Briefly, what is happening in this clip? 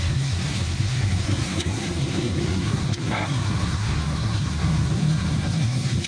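A loud, steady low engine hum, like a motor running nearby, that runs without break.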